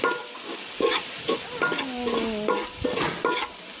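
Spoon stirring onions, tomatoes and spices frying in butter in an aluminium pot: a light sizzle with several sharp, ringing clinks as the spoon strikes the pot.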